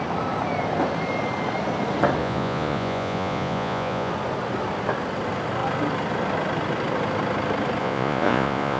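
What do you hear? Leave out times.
Slow-moving cars: a steady engine and road hum, with a few short clicks and knocks scattered through.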